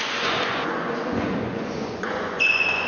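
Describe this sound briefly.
Table tennis ball clicking on the table and paddles as a point is played: a series of sharp clicks, several of them ringing with a short high ping.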